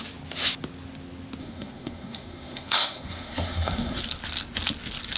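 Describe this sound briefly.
Spatula stirring a sticky mixture of chopped broad beans, minced shrimp and potato starch in a glass bowl.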